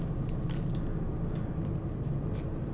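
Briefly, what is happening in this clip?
Whole spices (fenugreek, cumin, crushed coriander seed and chillies) sizzling in hot mustard oil in a kadhai: a steady hiss with scattered sharp crackles.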